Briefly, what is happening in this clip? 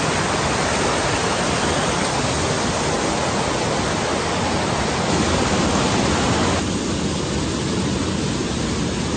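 Steady rush of flowing snowmelt water.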